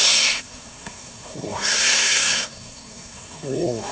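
A person breathing hard in three hissing breaths, each led by a short low grunt-like sound, while straining against a hooked eel.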